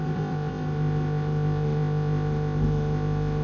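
Steady electrical mains hum in the sound system, a low buzz with several evenly spaced overtones, with a few faint clicks about two and a half seconds in.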